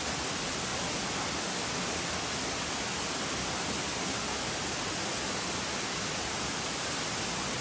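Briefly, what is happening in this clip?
Tinago Falls pouring down at close range: a steady, even rush of falling water.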